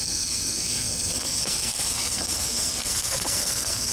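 Summer insects droning steadily at a high pitch, with a few faint, light clicks.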